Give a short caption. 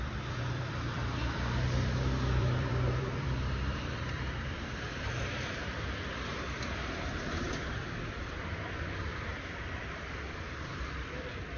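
City street traffic.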